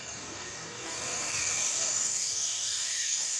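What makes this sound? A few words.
hiss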